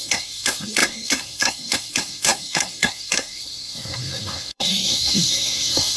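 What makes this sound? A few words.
hammering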